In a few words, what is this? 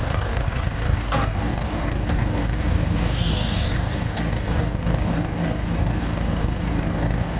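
tractor engine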